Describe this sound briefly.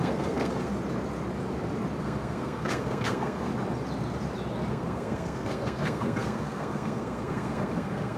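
A 15-inch gauge miniature railway train running, heard from an open passenger carriage: a steady rumble and rattle of wheels on the track.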